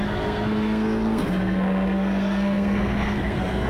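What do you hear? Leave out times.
Loud, steady drone of a car engine heard from inside the cabin at speed.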